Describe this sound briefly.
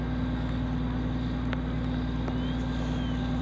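An engine running steadily at constant speed, giving a continuous low hum, with the hiss of a fire hose stream spraying water.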